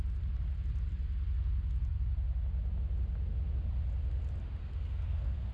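Strong wind buffeting the microphone: a heavy, ragged low rumble that runs on steadily.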